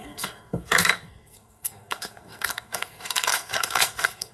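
Hands handling things on a tabletop: a brief rustle about half a second in, then a run of light clicks and taps.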